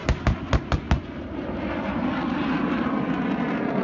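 A rapid string of about half a dozen pyrotechnic blasts from a simulated beach bombing run, ending a little over a second in. A steady rumble from the BAE Hawk jet flying overhead follows.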